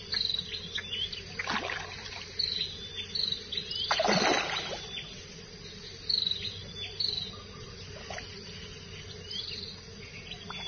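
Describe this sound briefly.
Outdoor ambience of small birds chirping in many short calls over a steady high insect drone, broken by a handful of brief splashy noises.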